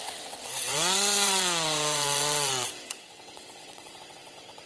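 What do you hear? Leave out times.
Husqvarna chainsaw cutting through a felled lime trunk.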